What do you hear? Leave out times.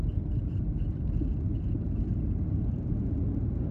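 Cabin noise of a Boeing 737 airliner landing, heard from over the wing.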